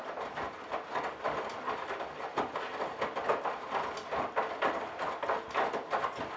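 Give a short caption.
Candy GrandO Simply-Fi front-loading washing machine tumbling a wet load during the main wash: laundry falling and slapping inside the drum and water sloshing, with the motor running.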